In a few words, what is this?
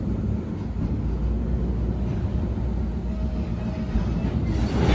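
train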